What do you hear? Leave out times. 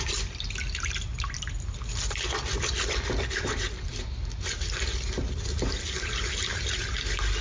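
Rubber-gloved hands washing greasy metal drill press parts in a bucket of warm water and degreaser: sloshing and dripping water, with an occasional knock of metal.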